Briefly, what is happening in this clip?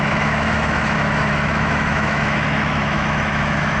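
Tractor's diesel engine running steadily as it pulls a tillage implement across a field, growing gradually fainter as it moves away.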